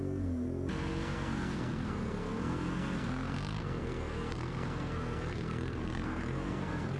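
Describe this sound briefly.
Quad bike (ATV) engine revving up and down over and over, its pitch rising and falling in waves.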